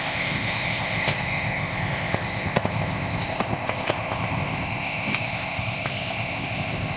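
A steady low engine hum under a constant hiss, with a few faint ticks and no clear change.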